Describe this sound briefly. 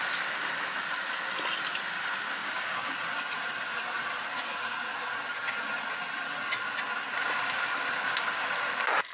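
Rice porridge simmering and bubbling in an enameled cast-iron pot, a steady hiss as it is stirred with a wooden spatula.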